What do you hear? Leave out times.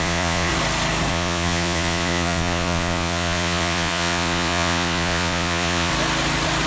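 Steady drone of a small engine running at a constant speed, unchanging throughout.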